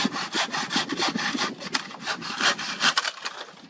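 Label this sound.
hand saw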